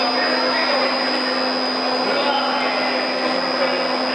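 Steady machine hum with a constant high whine over a hiss.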